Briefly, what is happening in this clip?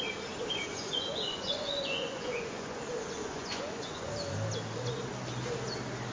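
Garden songbirds singing.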